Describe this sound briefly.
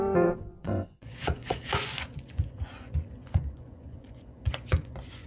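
Chef's knife cutting vegetables on a wooden cutting board.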